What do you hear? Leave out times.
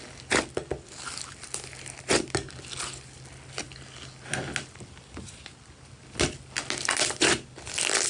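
Hands squishing and poking glossy slime mixed with beads and glitter.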